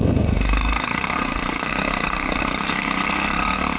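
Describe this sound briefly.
Big single-cylinder four-stroke dual-sport motorcycle engine running under way on a rocky dirt trail, with wind and clatter.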